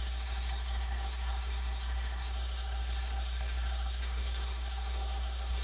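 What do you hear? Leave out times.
Steady low electrical hum with an even hiss and a faint high whine, unchanging throughout; no arena sound comes through.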